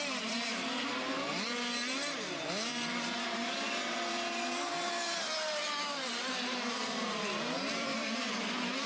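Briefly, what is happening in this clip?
Several 1/5-scale petrol radio-controlled race cars' small two-stroke engines buzzing in overlapping high-pitched tones. The pitch keeps rising and falling as the cars accelerate and back off around the circuit.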